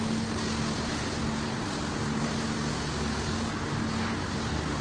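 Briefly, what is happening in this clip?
Steady mechanical drone of milking parlour machinery.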